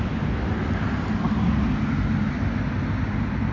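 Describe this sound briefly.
Steady low outdoor rumble with a fainter hiss above it, without distinct events.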